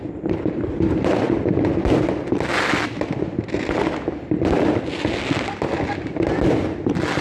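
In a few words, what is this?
fireworks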